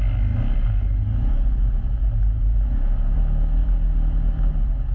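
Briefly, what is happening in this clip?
Side-by-side UTV's engine and drivetrain running steadily under way on a dirt trail, a constant low rumble heard from inside the open cab.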